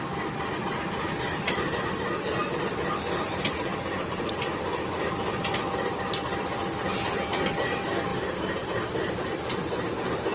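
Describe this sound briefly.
CC204 diesel-electric locomotive (GE C20EMP) rolling slowly past at shunting speed, its engine running steadily while the wheels click irregularly over rail joints.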